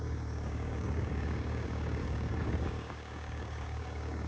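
Quad bike (ATV) engine running steadily while being ridden over sand, with a brief drop in loudness a little past halfway.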